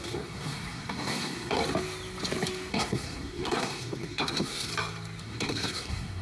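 A long metal ladle stirring chunks of raw fish in a large aluminium stockpot, knocking and scraping against the pot about once a second.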